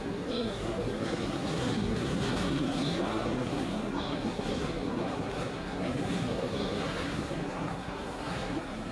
Кировоградская ул., влад, Москва, Россия - Buying vegetables at a farmers market
Buying vegetables at a farmers' market near the Prazhskaya metro station, Moscow. Other customers and sellers can also be heard as well as carts carrying goods.
Центральный федеральный округ, Россия, March 2020